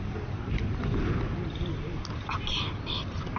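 Close-miked ASMR hand sounds: a few soft thuds, then from about halfway a run of crisp clicks and crackles as fingers work in a plastic bowl.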